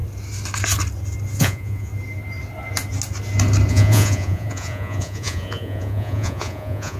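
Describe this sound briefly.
Stiff white card being handled and folded by hand: scattered soft rustles and light clicks over a steady low hum.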